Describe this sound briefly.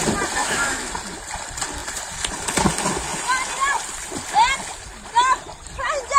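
Boys splashing in a pond as they jump in from the bank.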